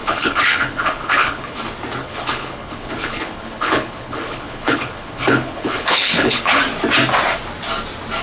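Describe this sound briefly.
A brass locknut spun by hand up the threaded tail of a washbasin pop-up drain against its rubber washer: irregular small clicks, scrapes and rubbing of metal on thread.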